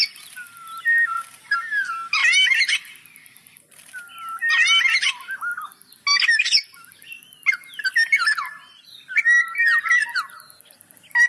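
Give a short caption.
Black-naped oriole singing.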